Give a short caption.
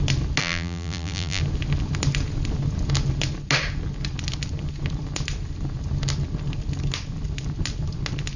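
Wood campfire burning, crackling steadily with many small snaps and four much louder pops.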